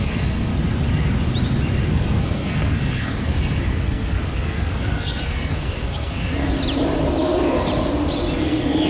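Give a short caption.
Small birds chirping, many short high calls, most sliding quickly downward, over a steady low outdoor rumble.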